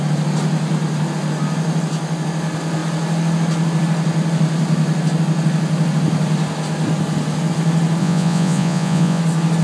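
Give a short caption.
Motorboat engine running steadily at speed while towing, over the rush of the churning wake and wind.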